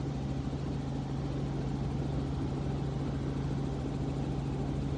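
Helicopter turbine and rotor noise heard from inside the cabin in flight: a steady, loud drone with a fast rotor beat underneath.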